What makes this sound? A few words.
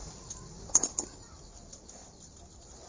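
metal parts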